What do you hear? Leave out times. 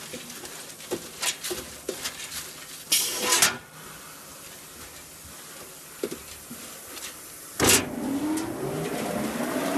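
Centrifugal de-oiling and de-watering machine.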